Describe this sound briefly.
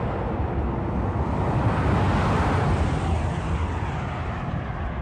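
Highway trucks passing at speed.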